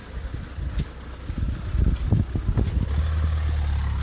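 A car approaching, its low engine hum growing steadily louder over the last second, after a few irregular low thumps.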